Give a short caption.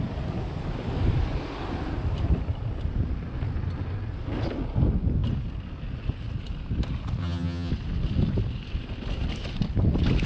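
Wind buffeting a chest-mounted microphone over the rumble and rattle of a mountain bike riding fast down a rough trail, with uneven thuds as it hits bumps.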